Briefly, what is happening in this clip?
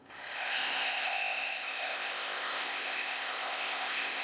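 Cordless drill spinning a small polishing mop against the aluminium rocker box cover of a Harley Sportster engine, polishing the casing.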